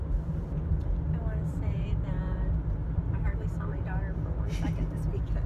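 Steady low road and engine rumble inside a moving car's cabin, with faint voices and laughter over it.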